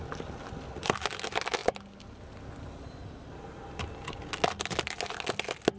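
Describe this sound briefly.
Car tyre rolling over small ornamental gourds on asphalt and crushing them.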